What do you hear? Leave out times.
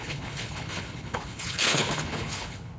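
Hands rummaging through a bin of loose plastic LEGO pieces: the parts clatter and rattle against each other and the plastic bag liner rustles.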